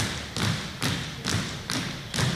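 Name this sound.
footsteps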